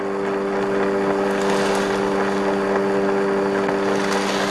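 Fax machine receiving a page: a steady motor hum with hiss.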